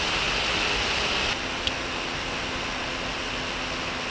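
Steady background hiss with no speech. About one and a half seconds in it drops to a softer hiss with a faint steady hum, and there is one faint click shortly after.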